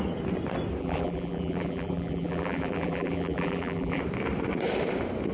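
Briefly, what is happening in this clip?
Many distant firecrackers and fireworks popping at once: a continuous crackle with scattered sharper bangs.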